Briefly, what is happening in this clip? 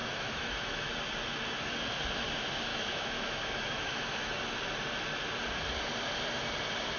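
MiG-29 jet fighter in flight: its twin Klimov RD-33 turbofans and the rushing air make a steady, even noise.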